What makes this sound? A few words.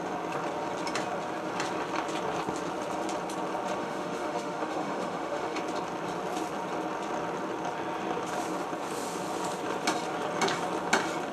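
frying pan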